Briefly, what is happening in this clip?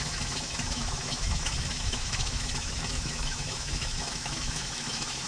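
Water running steadily from a washdown hose onto a fish-cleaning table.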